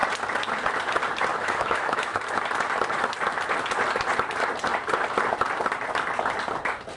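Audience applauding: dense, steady clapping that fades out near the end.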